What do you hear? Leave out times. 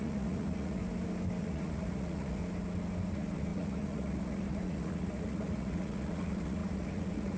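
ATV engine running steadily at road speed, a constant even drone, with wind rushing past the open vehicle.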